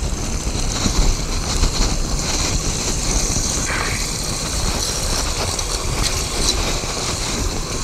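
Shallow floodwater splashing and trickling around a leaf-clogged storm-drain grate, a steady hiss, with wind rumbling on the microphone.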